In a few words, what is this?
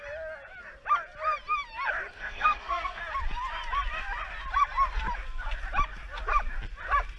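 dog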